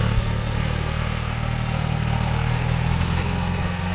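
Pickup truck engine running steadily at low revs as the truck crawls along a rutted dirt trail, with a single low thump about half a second in.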